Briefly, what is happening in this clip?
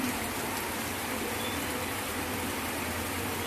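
Heavy rain falling steadily on a street.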